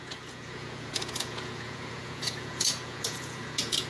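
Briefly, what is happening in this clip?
Plastic LEGO bricks clicking and clattering as a roof section is fitted and pressed onto a LEGO truck model: scattered sharp clicks.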